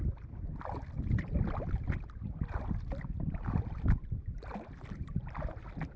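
Kayak paddle strokes, the blades dipping and splashing in the water at an uneven pace, with wind rumbling on the microphone.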